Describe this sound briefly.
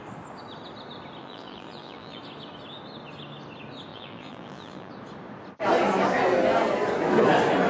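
Outdoor ambience with small birds chirping over a steady background hum.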